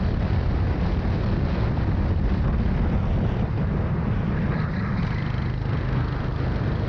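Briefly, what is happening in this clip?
Go-kart engine running steadily at racing speed, heard loud from onboard the kart.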